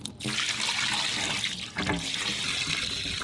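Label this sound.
pouring water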